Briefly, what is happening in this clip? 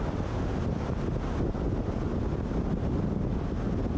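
Wind rushing over a roof-mounted GoPro's microphone on a moving Honda Odyssey, with a low road rumble underneath.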